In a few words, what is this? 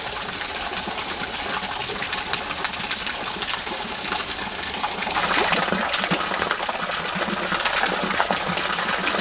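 waterfall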